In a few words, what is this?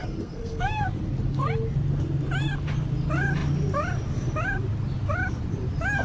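cat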